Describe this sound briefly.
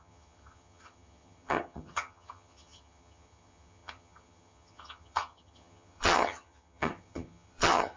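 A!CTION C96 Red9 cap-firing model gun: a few handling clicks and knocks.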